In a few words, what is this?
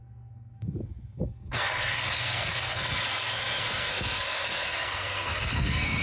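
circular saw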